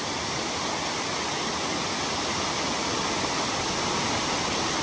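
Stream water rushing over a small cascade, a steady, even rushing.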